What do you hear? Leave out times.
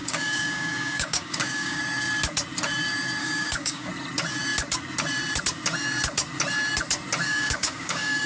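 FSCC06 selective spray coater at work, its gantry moving the spray head over a circuit board.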